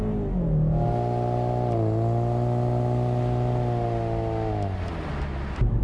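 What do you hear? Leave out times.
2015+ EcoBoost Mustang's 2.3-litre turbocharged four-cylinder through a Magnaflow Competition axle-back exhaust, revving high and holding.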